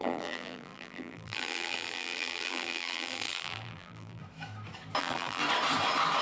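DeWalt cordless drill spinning a twist bit into hardwood, in two bursts: one of about two seconds, and another starting about five seconds in. Wood being handled on the bench in between.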